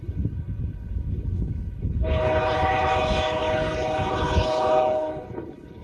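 Diesel freight locomotive's air horn sounding one long, steady chord of several notes, starting a little over one and a half seconds in and lasting about three seconds, over a low rumble.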